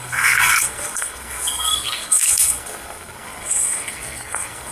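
Outdoor ambience of short bird chirps and a high, steady insect drone, with brief rustling as wet grass and a fishing line are handled; the loudest, sharpest noise comes about two and a half seconds in.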